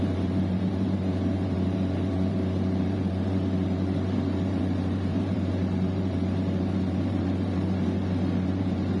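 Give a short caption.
Steady cabin drone of a single-engine turboprop in flight, with a low, even engine and propeller hum under a rush of air.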